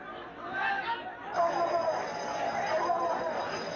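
Crowd of many people talking and calling out at once, an overlapping chatter of voices; the sound changes abruptly about one and a half seconds in.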